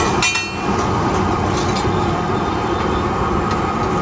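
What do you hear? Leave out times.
An egg frying on a large flat griddle (tawa).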